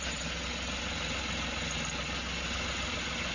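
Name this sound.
truck engine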